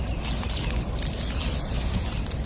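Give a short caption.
Footsteps crunching and crackling through a thick layer of dry fallen leaves, with a steady low rumble of wind on the microphone.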